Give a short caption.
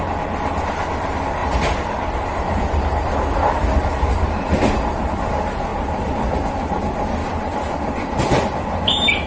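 Vande Bharat Express electric multiple-unit train running at speed, heard inside the driver's cab: a steady low rumble with occasional single clicks from the wheels over rail joints.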